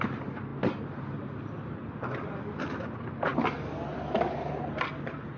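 Aggressive inline skates hitting a concrete ledge: a sharp clack at the start and a second one under a second later. Then skate wheels rolling over concrete, with several smaller clacks and knocks.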